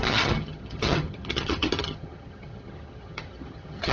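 Hard plastic clicks and knocks from a Dell 5330dn laser printer as its print cartridge is pushed into place and the top door is shut: a sharp click just after the start, another knock about a second in, and a short run of clicks around two seconds.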